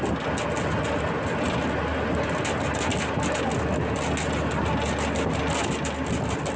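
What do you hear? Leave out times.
NBSTC bus heard from inside while running at speed.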